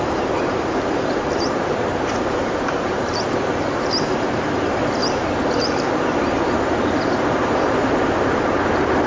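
Distant rumble of the Maryland Midland's EMD GP38-3 diesel locomotives working at full throttle up the grade, growing louder as the train approaches.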